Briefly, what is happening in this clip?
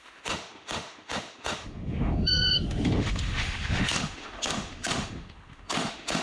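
CZ Tactical Sport pistol fired in rapid strings, mostly quick pairs of shots, with short gaps between strings while the shooter moves.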